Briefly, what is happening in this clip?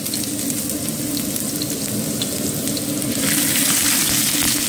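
Julienned ginger sizzling steadily in hot oil in a wok, frying on high heat.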